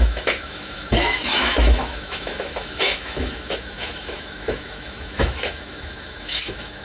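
Kitchen clatter of utensils and dishes being handled on a counter: a few knocks and clinks, loudest in a cluster about one and a half to two seconds in, then scattered lighter taps.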